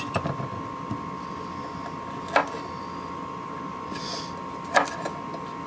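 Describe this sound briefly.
Kitchen knife chopping a carrot into chunks on a wooden cutting board.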